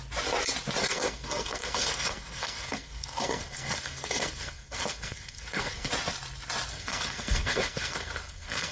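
Plastic bubble wrap crinkling and crackling as it is handled and cut open with a folding knife, in irregular sharp crackles and clicks.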